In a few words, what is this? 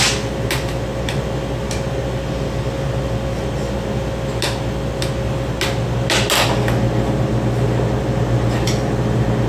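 fan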